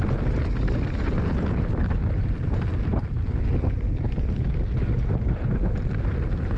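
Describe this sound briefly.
Wind buffeting the microphone over the tyre noise and rattle of a mountain bike riding a rough dirt trail, with frequent small knocks as it goes over bumps.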